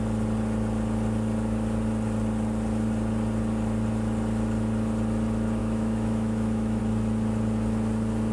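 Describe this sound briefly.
Motorboat engine running at a constant speed under the load of towing a tube: a steady, unchanging hum over the rush of the churning wake.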